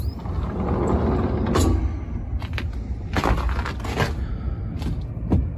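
Outdoor background with a low steady rumble and a few sharp clicks or knocks, the loudest about one and a half seconds in.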